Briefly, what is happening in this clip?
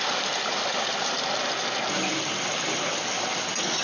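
Sliced onions sizzling in hot oil in a pan while being stirred, with a steady high hiss.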